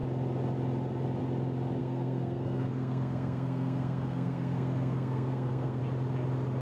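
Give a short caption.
Jabiru SP500 light aircraft's engine and propeller droning steadily in cruise, heard inside the cockpit, with wind rushing past the cabin. The drone holds level.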